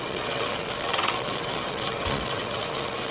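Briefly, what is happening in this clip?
Small scroll-sawn wood piece rubbed back and forth by hand on sandpaper, a steady scratchy rasping as the fuzz is sanded off its underside, over a low steady hum.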